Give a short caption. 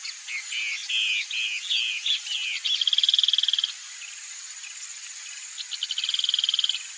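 An animal calling in a steady series.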